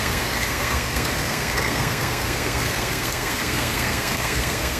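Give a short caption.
Heavy rain falling steadily during a thunderstorm, with scattered drops ticking close by.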